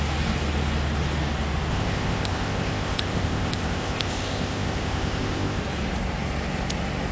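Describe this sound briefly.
Car engine and road noise heard from inside the cabin while cruising at about 40 mph: a steady low drone.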